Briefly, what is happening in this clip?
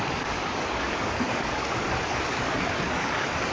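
Steady rush of shallow river water running over rocky riffles.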